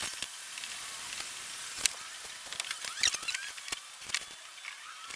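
Irregular clicks, taps and clatter of metal bar clamps being set and squeezed down on a wood-glue glue-up of plywood panels, with a couple of short squeaks about three seconds in.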